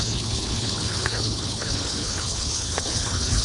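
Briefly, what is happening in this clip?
Footsteps on a packed-earth path, with insects buzzing in a steady, high, pulsing drone.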